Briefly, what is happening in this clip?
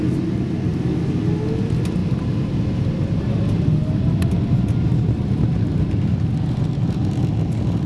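Boeing jetliner's engines heard from inside the cabin.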